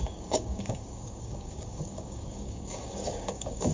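A few light metallic clicks and taps as an alternator adjuster bracket and its bolts are offered up by hand to the engine, one about half a second in and several more near the end.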